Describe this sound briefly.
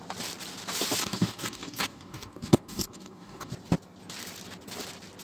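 Unboxing handling noise: a plastic bag crinkling and polystyrene foam packing rubbing and creaking as a boxed sewing machine is lifted out and unwrapped. A few sharp knocks come through.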